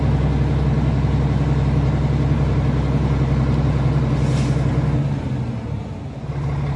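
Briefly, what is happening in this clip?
Heavy truck's diesel engine idling steadily, heard from underneath the truck.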